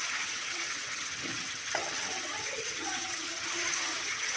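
Mutton liver pieces sizzling in hot oil and ginger-garlic paste on a flat tawa griddle, with a steady frying hiss. A wooden spatula stirs them and knocks lightly against the griddle twice, about two seconds in and near the end.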